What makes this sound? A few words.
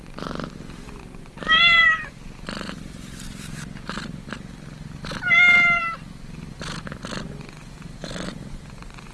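cat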